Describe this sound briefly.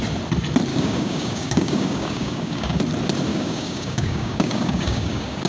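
Fireworks going off close by.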